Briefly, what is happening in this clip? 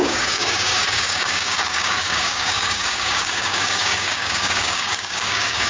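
Eggs frying in a pan, a steady sizzle with scattered pops and crackles.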